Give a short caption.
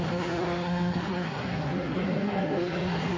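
Several stock cars racing together on a dirt oval, their engines running hard at a steady pitch in one continuous drone.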